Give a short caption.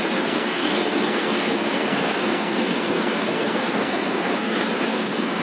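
Passenger train coaches rolling past a station platform as an electric-hauled express departs, a steady rolling clatter of wheels on rail.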